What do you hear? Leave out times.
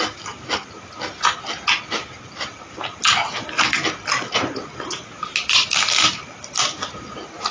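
A person chewing food close to the microphone: rice, omelette and raw vegetables such as cabbage leaves, eaten by hand. Soft mouth clicks and crunches throughout, with a few louder crunchy bites.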